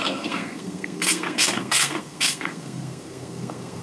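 Bath & Body Works Secret Wonderland fragrance mist spray bottle pumped four times in quick succession: four short hissing spurts, about half a second apart.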